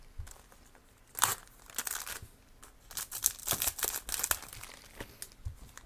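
Crinkling of foil Pokémon booster pack wrappers as a stack of packs is handled, with a few sharper crackles about a second in and again about three and a half seconds in.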